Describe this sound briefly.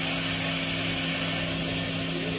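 Roku-Roku Sanyo HC-658 vertical machining centre running.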